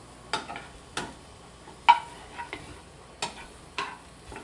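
Metal tongs clicking and knocking against a frying pan as shrimp are turned, in about seven sharp, irregular clicks; the loudest knock comes about two seconds in.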